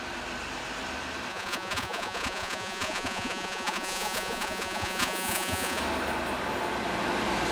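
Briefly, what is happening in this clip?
Taiwan Railway train running past on the track.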